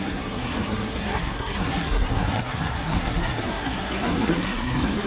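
Steady low rumble of wind buffeting the microphone of a camera on a moving bicycle.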